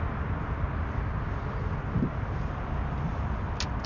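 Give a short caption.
A steady low motor hum.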